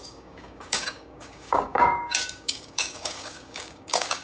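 Metal kitchen tongs clinking against a glass bowl while fries are lifted out: about half a dozen sharp clinks, a couple of them leaving a brief ringing tone.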